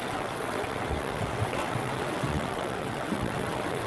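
Shallow stream running over rocks, a steady rush of water, with one small click a little under two seconds in.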